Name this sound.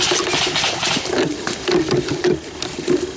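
rustling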